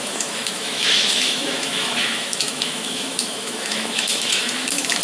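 Mustard seeds and urad dal frying in hot coconut oil in a steel pot: a steady sizzle with sharp pops as the mustard seeds splutter. The pops grow more frequent from about halfway.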